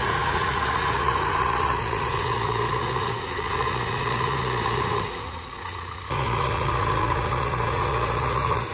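JCB 3DX backhoe loader's diesel engine running as the machine works the front bucket, its pitch stepping up and down a few times with the throttle. The sound dips briefly about five and a half seconds in and again near the end.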